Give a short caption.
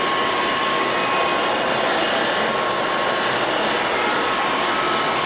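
Robot vacuum cleaner switched on at its control panel, with a few short beeps.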